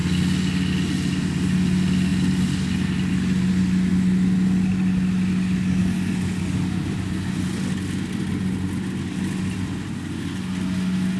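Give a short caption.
Diesel engines of a tracked rice transporter and a Kubota DC70 combine harvester running steadily under load in a muddy paddy.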